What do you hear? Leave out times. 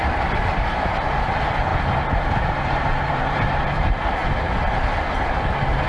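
A 2022 BMW X4 M's twin-turbo inline-six running as the SUV drives along, over steady road and tyre noise.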